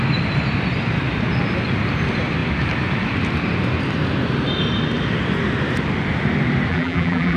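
Steady low rumble of city traffic, with a faint engine hum coming up near the end.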